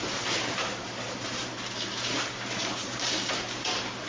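Handling noise from a soft fabric-and-vinyl cab enclosure panel being fitted onto a UTV roll cage: scattered short rustles and scrapes, with one sharper click near the end. A faint steady low hum runs underneath.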